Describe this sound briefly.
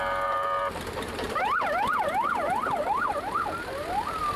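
A siren sounding in quick rising yelp sweeps, broken by several blasts of a horn and ending on a falling wail, over the steady running of tractor engines.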